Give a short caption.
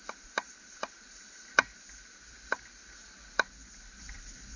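Knife slicing mushrooms on a thin wooden board: a series of sharp, irregularly spaced knocks, about nine in all, as the blade cuts through and strikes the wood.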